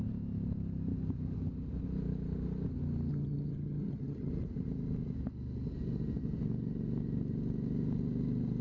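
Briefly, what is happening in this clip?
Motorcycle engine running under way, heard from the bike itself.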